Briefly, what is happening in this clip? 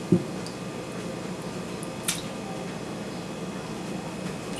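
Water sloshing and splashing in a stainless steel kitchen sink as leafy greens are swished and rinsed by hand, in two long stretches with a short break between them. Before that there are a few soft knocks and rustles of leaves and bowl.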